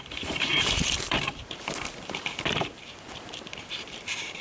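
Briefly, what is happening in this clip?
Steady rustling hiss of forest ambience.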